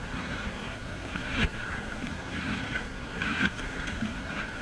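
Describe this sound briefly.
Stand-up paddle strokes in calm water.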